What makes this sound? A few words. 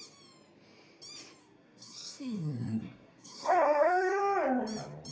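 dog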